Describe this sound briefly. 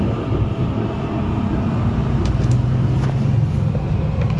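Steady low background rumble with a few sharp metallic clicks and clinks as engine parts are fitted onto an aluminium crankcase and a bolt is turned with a T-handle wrench.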